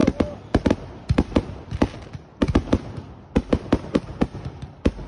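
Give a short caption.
Aerial fireworks in a finale barrage: a rapid, irregular string of bangs and bursts with hardly a pause.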